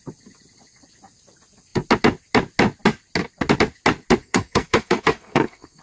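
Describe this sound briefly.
A hand tool striking wood over and over.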